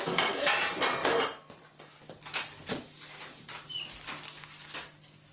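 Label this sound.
playing cards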